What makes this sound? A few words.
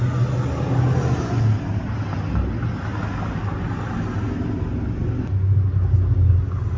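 car engine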